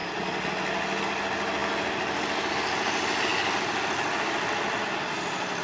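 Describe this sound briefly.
Tatra 813 8x8 trial truck's diesel engine working under load, its pitch rising and falling with the throttle.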